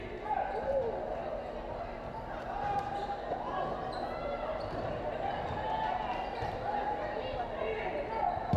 Windsor Lancers Women's basketball home opener at the St. Denis center. I put my camera down and walked away. I think the sound really brings in the atmosphere of the game